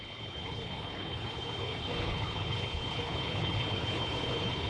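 Electric suburban train passing on the track, its rumble building steadily louder, with a steady high-pitched tone over it.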